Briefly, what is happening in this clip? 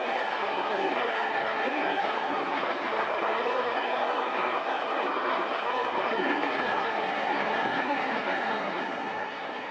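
LMS Royal Scot class 4-6-0 steam locomotive 46100 passing with a train of coaches.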